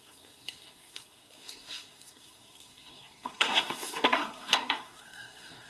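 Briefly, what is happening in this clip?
Farmyard fowl calling in scattered bursts of clucking and honking, with a few thin bird chirps in between.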